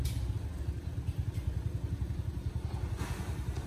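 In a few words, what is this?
engine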